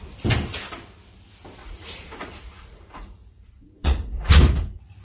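Elevator's sliding metal doors knocking and rattling as they work: knocks at the start and about half a second in, then two louder knocks about four seconds in.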